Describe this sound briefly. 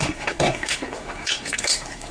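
Close-miked eating sounds: irregular chewing and lip smacking, with scattered clicks and the odd clink of dishes or cutlery.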